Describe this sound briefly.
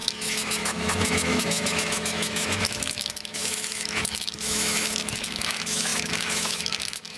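Aerosol spray-paint can hissing.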